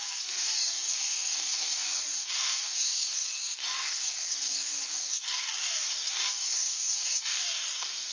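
Angle grinder with a thin cut-off disc grinding into the steel inner bearing race pressed onto a wheel hub, cutting a groove so the race can be split off. A loud, continuous grinding hiss, with the motor's whine sagging and recovering several times as the disc is pressed into the cut; it stops at the very end.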